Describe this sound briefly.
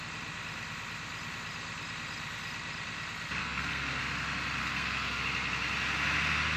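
Farm tractor's engine running as it drives up carrying a front-end loader bucket full of firewood rounds, growing louder as it nears.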